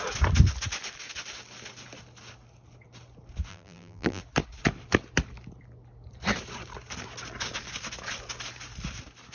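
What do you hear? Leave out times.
Irregular crunching footsteps in thin snow.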